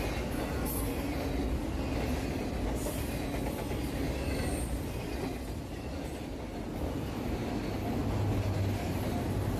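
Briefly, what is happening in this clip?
Autorack freight cars rolling past on steel rails, a steady wheel rumble with occasional clacks over rail joints.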